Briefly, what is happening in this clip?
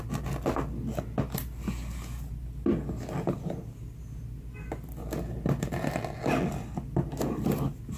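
Clear plastic shrink wrap being torn and peeled off a phone box by hand, breaking the seal.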